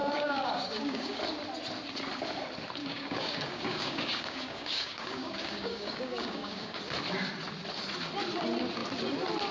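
Indistinct voices in a large sports hall, with a short rising-and-falling squeal about half a second in and scattered light knocks from boxing gloves and footwork on the floor.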